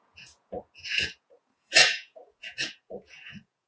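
A hand scraper pulled in short strokes down a wooden post, scraping heat-softened paint off the wood: a run of brief scratchy scrapes, the loudest about two seconds in.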